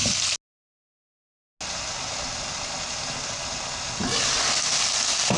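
Chicken cubes and onion sizzling in hot oil in a frying pan, stirred with a wooden spoon. The sound cuts out for about a second, then the frying returns as a quieter steady hiss under a glass lid and grows louder about four seconds in as the lid comes off, with a single knock near the end.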